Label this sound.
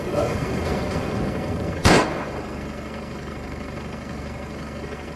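gunshot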